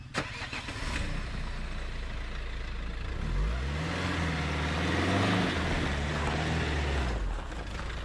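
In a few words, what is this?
SUV engine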